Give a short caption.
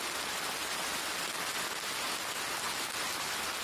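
Steady rain: an even hiss of falling rain with faint scattered drop ticks, holding a constant level throughout.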